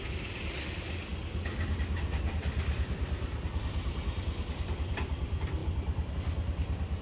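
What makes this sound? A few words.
auto-rickshaw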